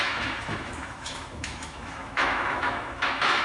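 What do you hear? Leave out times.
Metal frame parts, fittings and hand tools being handled on a wooden table during wheelbarrow assembly: a few clatters and scrapes.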